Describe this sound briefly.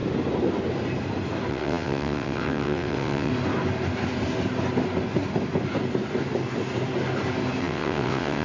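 Loaded Norfolk Southern coal cars rolling past at speed: a steady, loud rumble of steel wheels on rail, with repeated clickety-clack as the wheel sets cross rail joints.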